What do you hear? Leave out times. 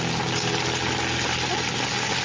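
Tomato sauce sizzling in oil in a frying pan as it is stirred with a wooden spatula, a steady hiss with a few scrapes and clicks.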